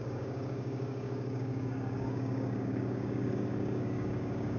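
Sherline CNC milling machine climb milling an aluminium plate. The spindle and motors give a steady hum, with the end mill's cutting noise over it.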